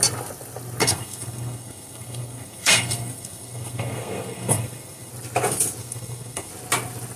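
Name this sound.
strainer and pot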